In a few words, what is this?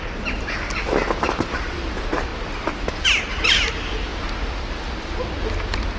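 bird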